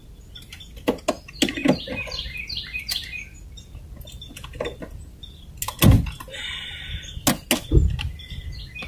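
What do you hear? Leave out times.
A few sharp clicks and knocks as a power plug is pushed into a vehicle's cigarette lighter socket.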